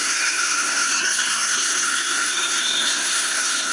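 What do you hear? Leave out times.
Aircraft turbine engine spooling up.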